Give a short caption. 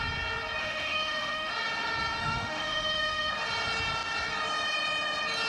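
Several German emergency-vehicle two-tone sirens (Martinshorn) sounding at once, each alternating between a high and a low note, the different sirens overlapping out of step, with vehicle engines rumbling underneath.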